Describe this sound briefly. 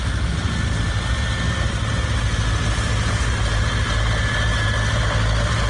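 Diesel farm tractors running steadily as they work a hayfield.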